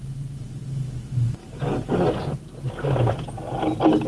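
Off-road truck engine running at a steady idle, then revved hard twice: a long surge about two seconds in and a shorter one a second later.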